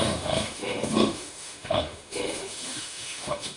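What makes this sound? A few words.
pig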